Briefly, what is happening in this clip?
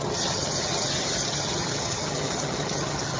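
Battered tofu slabs frying in hot oil in a stainless steel pan, sizzling steadily, with a few sharp clicks as a spatula works against the pan.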